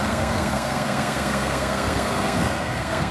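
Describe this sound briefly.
Caterpillar 140H motor grader's diesel engine running as the machine drives slowly.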